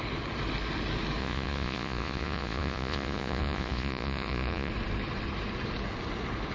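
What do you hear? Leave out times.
Steady wind noise buffeting the microphone, deep and fluttering.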